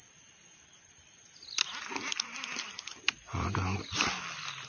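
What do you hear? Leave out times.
Steady, high-pitched insect drone from the swamp, like crickets or cicadas, with a few short clicks and rustles over it.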